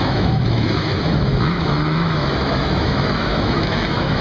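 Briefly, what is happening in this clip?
Several motocross dirt bike engines running and revving as the bikes race around the track, their pitch rising and falling through a constant blur of noise.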